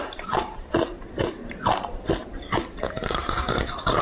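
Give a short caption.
Close-up crunching and chewing of hard ice blocks.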